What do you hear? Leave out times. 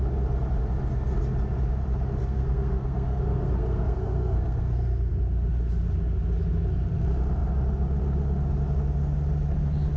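Steady running noise from a moving road vehicle, with engine and road rumble and no change in pace.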